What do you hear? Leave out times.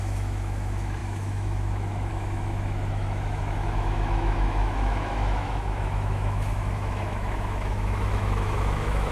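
Scania new-generation semi-truck's diesel engine running as the tractor-trailer drives slowly at close range, a steady low drone.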